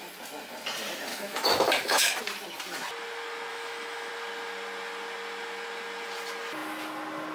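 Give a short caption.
Steel parts and tools clanking and clinking against a cast-iron bench vise and metal workbench as a small drill-press vise and a steel bar are handled, in repeated bursts.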